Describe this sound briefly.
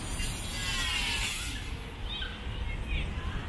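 Outdoor city ambience.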